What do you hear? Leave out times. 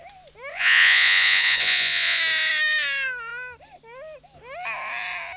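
Infant crying in wails.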